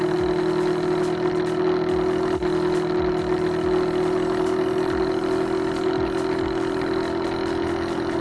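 TVS Jupiter scooter's single-cylinder four-stroke engine running through a custom-made exhaust at a steady speed while riding, its note holding one even pitch.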